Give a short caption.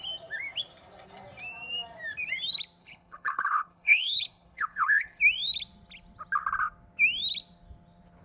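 White-rumped shama singing: a string of short whistled phrases, many of them quick rising notes, with lower, fuller notes in between.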